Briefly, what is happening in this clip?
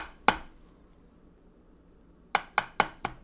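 Sharp metal-on-metal taps of tweezers against a Mul-T-Lock cylinder, working to knock the pins out while gutting the lock.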